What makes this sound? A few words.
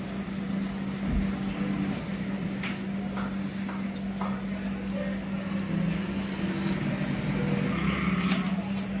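scissors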